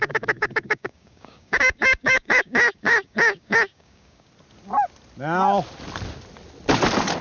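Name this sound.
duck call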